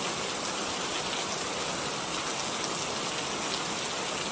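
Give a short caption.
Rain falling steadily: a dense, even hiss of many drops that holds constant throughout, with no breaks or single loud impacts.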